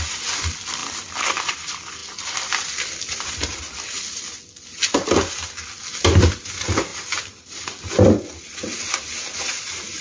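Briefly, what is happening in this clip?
Thin plastic bag crinkling and rustling as it is twisted and knotted shut around a frozen block of grated carrot. A few soft knocks come through.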